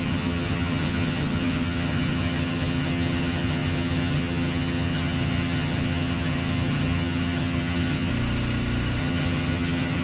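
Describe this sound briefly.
Stock 13 hp single-cylinder Predator engine on a Backwater Swomp Lite longtail mud motor running at a steady speed, pushing a jon boat, with an even, unchanging engine note.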